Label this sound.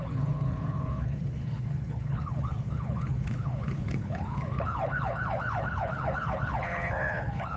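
siren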